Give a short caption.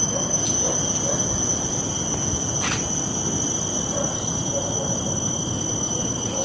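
Insect chorus of several steady, unbroken high-pitched tones, over a low even background noise.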